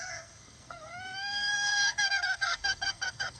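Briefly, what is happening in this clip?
Bantam roosters crowing again and again, about half a dozen crows, with bantam hens clucking in short rapid runs between them.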